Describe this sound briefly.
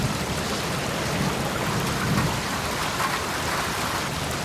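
Steady rain with low rolls of thunder swelling several times.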